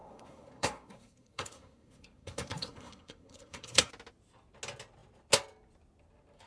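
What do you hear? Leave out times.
A Marksman portable gas camping stove being readied and lit: a run of clicks and clacks from its canister lock lever and ignition knob.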